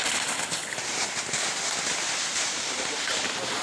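Slalom skis scraping on hard snow through the turns: a steady hiss with a few sharp clicks near the start.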